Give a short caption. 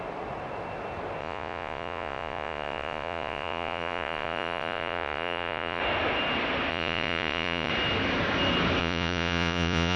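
Boeing 747-400F freighter's four turbofan engines at takeoff power as it rolls, lifts off and climbs away: a high fan whine over a rumble that grows louder.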